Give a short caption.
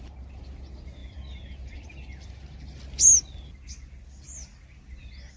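Purple sunbird singing.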